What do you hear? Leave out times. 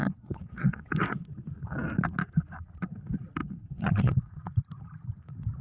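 Swimming-pool water splashing and gurgling around a camera held partly underwater, in irregular splashes with a muffled low rumble.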